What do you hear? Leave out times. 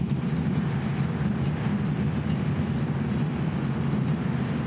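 Steady din of a large, packed crowd filling a stone-walled rotunda, a continuous roar with no single voice standing out.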